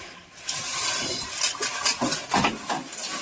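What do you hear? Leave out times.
Rustling and scraping of objects being shifted and rubbed against each other.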